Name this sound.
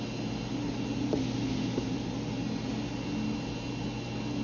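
machine hum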